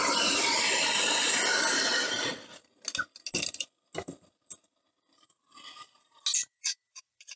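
MAP gas torch flame hissing steadily on the mold, stopping abruptly just under two and a half seconds in; after that, only a few faint scattered clicks and light clinks.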